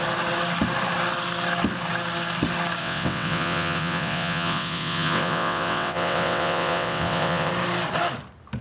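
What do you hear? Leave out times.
Stainless-steel stick blender running on high in a plastic beaker, emulsifying grapeseed oil, coconut oil and salt water into a white cream.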